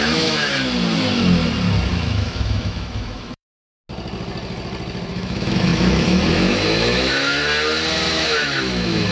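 Hero Splendor Pro's single-cylinder four-stroke engine revved in quick repeated throttle blips while its worn engine is burning oil. After a sudden cut about three and a half seconds in, the freshly overhauled engine runs steadily and is revved up and back down twice.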